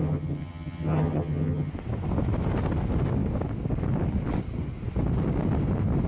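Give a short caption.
Strong wind buffeting the microphone in gusts, a heavy low rumble that rises and falls, over the wash of storm surf breaking on the beach.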